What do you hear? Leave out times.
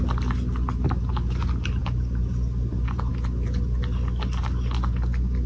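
A cat eating from a wooden dish.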